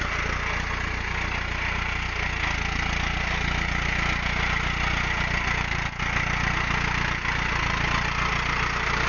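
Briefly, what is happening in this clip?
Tractor engine running steadily, driving a tractor-mounted earth auger (post hole digger) as it bores into the soil.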